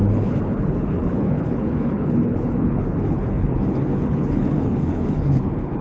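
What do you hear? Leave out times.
A vehicle engine running steadily: a low rumble with a few humming tones over it.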